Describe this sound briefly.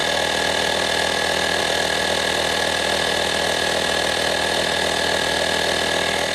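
AstroAI A220B 12V portable tire inflator starting abruptly and running steadily as it pumps up a car tire, a constant buzzing motor-and-piston hum.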